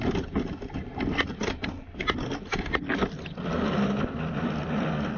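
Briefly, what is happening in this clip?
Underwater sound picked up by a sinking camera in its housing.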